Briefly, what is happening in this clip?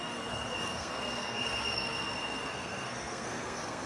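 N700 series Shinkansen train rolling slowly along a station platform as it pulls in to stop: a steady rush of running and wheel noise.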